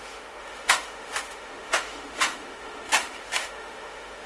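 A spoon working whipped cream across the top of a meringue pavlova, giving about six short, crisp clicks and crunches roughly half a second apart.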